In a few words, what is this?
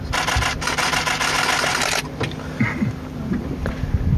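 vehicle engine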